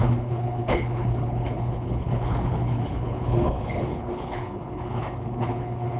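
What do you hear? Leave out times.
Electric garage door opener raising a sectional garage door.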